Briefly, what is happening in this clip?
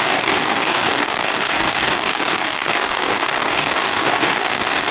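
Ground fountain fireworks spraying sparks, giving a steady hiss full of fine crackling.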